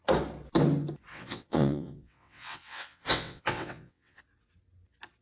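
Cardboard gun box and its contents being handled and set down on a hard tabletop: about five hollow thunks in the first four seconds, with brief scraping between them, then only a few faint ticks.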